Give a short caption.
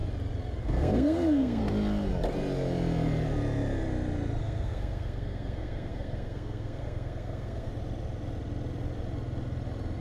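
Honda CBR300R's single-cylinder engine running under way.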